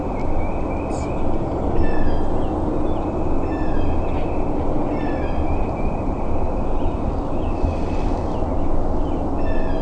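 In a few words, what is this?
turkey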